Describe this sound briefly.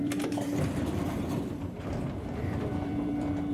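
Steady electric hum and running noise inside the driver's cab of a former Eidan 3000-series electric train as it moves slowly along a station platform and comes to a stand.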